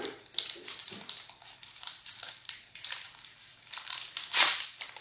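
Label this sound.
card pack wrapper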